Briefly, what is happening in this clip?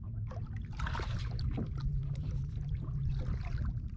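Water sloshing and splashing against the side of a small boat, with wind and handling noise on the microphone and a faint low hum.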